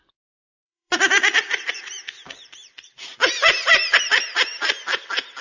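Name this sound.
laughter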